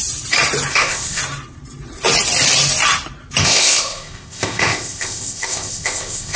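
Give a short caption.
Fluffy duster brushing over venetian blind slats: a run of soft swishing, rustling strokes broken by short pauses.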